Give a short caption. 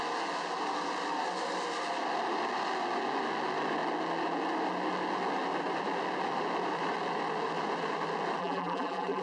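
A field of big-block dirt modified race cars at speed, their V8 engines blending into one loud, steady drone, with single engine notes wavering up and down as the cars go through the turns.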